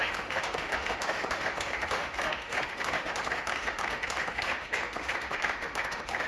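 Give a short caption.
Audience applauding, many hands clapping.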